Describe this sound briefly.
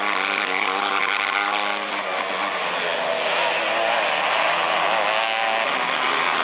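Several 250cc micro sprint car engines running on a dirt oval, their pitch rising and falling as the cars accelerate and lift around the turns.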